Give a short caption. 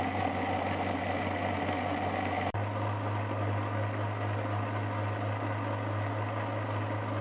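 Countertop electric blender running, puréeing red chili peppers and garlic into a runny red sauce.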